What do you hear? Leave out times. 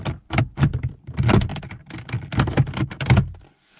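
Plastic clock/multifunction display surround of a Peugeot 206 dashboard being worked loose and unclipped by hand.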